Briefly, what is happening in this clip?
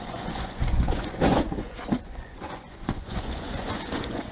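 Plastic rubbish bags and packaging rustling and crinkling as they are rummaged through by hand, with a few sharp knocks of items being handled.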